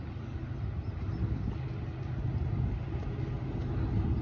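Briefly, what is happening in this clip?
Approaching CSX freight train's diesel locomotives: a low rumble with a steady engine drone that grows louder throughout.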